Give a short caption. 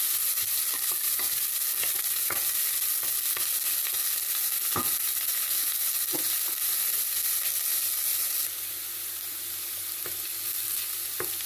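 Chopped onion and garlic sizzling in hot oil in a stainless steel pot, with a wooden spoon stirring and scraping and knocking now and then against the pot.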